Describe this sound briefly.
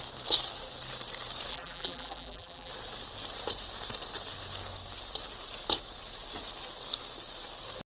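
Pancit bato noodles and vegetables sizzling in a pan as they are stir-fried and tossed, with a few light clicks of the utensil against the pan.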